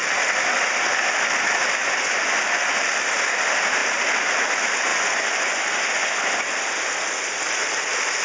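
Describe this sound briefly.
Crushed-rock ballast rattling and scraping in a steady, rain-like rush as a railcar-mounted plow blade pushes and spreads it along the track.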